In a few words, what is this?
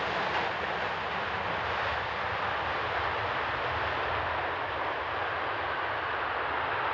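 jet engine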